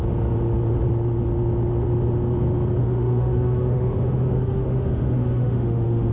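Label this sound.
motorcycle engine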